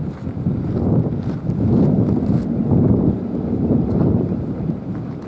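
Gusting wind buffeting the microphone: a rough low noise that swells and eases every second or so.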